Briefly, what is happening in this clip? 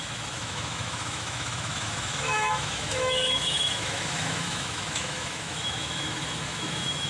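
Busy street traffic.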